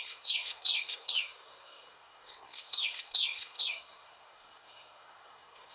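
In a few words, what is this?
songbird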